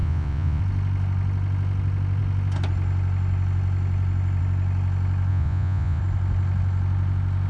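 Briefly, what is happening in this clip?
1989 Case 580K backhoe's four-cylinder diesel engine running steadily while its loader and stabilizer hydraulics are worked.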